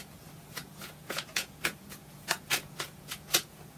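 Tarot deck being shuffled by hand, the cards slapping together in a run of quick, irregular clicks.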